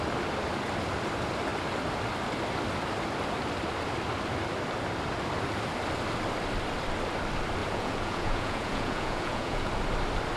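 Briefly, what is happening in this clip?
Steady rush of flowing river water.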